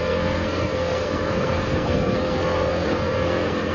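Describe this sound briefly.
A motorboat's engine running steadily.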